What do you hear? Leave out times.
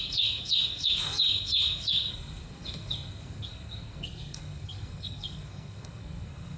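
Baby chicks peeping.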